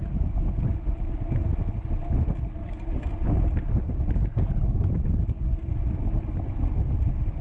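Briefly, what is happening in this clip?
Wind buffeting the camera microphone on a moving bicycle at about 25–30 km/h, a dense steady rumble mixed with tyre noise on a concrete road.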